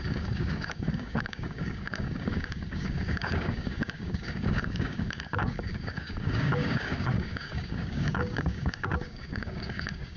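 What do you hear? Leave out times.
Edges sliding and scraping over the groomed snow of a ski run during a descent, with wind rushing on the microphone.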